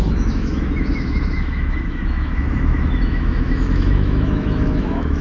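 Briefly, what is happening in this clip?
Steady low rumble of heavy machinery, trucks and an excavator working at the lake.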